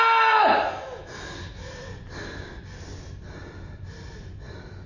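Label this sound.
breathing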